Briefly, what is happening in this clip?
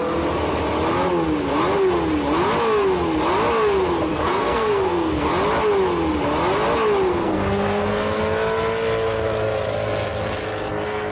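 A red 16-cylinder supercar accelerating hard away.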